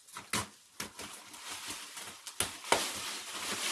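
Plastic wrapping being cut with a small cutter and pulled back off a foam mattress: a few sharp clicks, then a rustling, crinkling hiss of plastic that grows louder toward the end.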